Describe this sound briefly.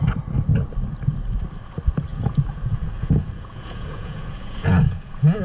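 Seawater lapping and slapping against the boat's stern and around the diver's fins as he sits with his feet in the water, a run of irregular small knocks and splashes.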